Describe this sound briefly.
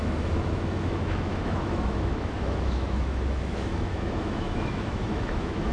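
Steady mechanical rumble of an MRT station, with an escalator's machinery running as it carries riders down.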